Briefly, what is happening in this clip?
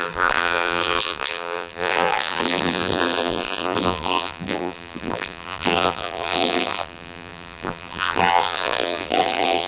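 A man gulping and slurping chicken noodle soup straight from the tin can, with loud swallowing and heavy breathing in irregular bursts.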